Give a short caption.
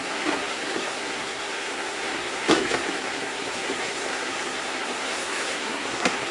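Stream water running steadily, with a few short, louder sounds now and then.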